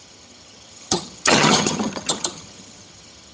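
Steel parts knocking on the steel bed of a fly press: a sharp click just after the start, a knock about a second in, then a loud metallic clank followed by a short clatter of smaller clinks.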